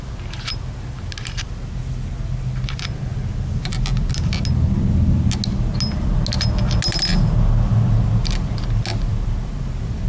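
Light metallic clicks and clinks as aluminium blocks and steel pins are shifted by hand in a mill vise, with a quick cluster of clicks about six and a half seconds in, over a low hum.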